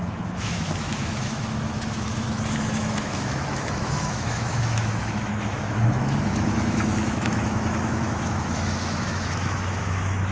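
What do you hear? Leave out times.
A low, wavering drone of several deep pitches.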